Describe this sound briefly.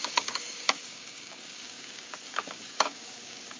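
Vegetables sizzling in hot oil in a frying pan, with a wooden spoon stirring and scraping against the pan.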